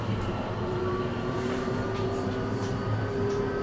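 JR West 321 series electric train running, its Toshiba IGBT inverter and traction motors giving a whine that climbs slowly in pitch as the train gains speed, over a steady running rumble.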